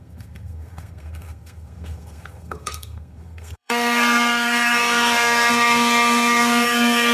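A screwdriver turning an outlet cover-plate screw, with faint small scrapes and clicks. About three and a half seconds in, an electric palm sander runs with a loud, steady whine, sanding wood filler on beadboard wainscoting, then cuts off suddenly shortly before the end.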